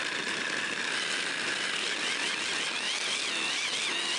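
Electric hand blender's chopper attachment running, grinding chunks of parmesan cheese. The motor's whine rises in pitch about two seconds in as the cheese breaks down, then wavers up and down.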